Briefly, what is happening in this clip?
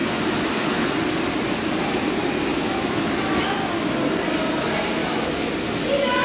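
Steady, continuous rushing noise from an indoor rolling ski slope, its motor-driven carpet belt running with skis sliding on it.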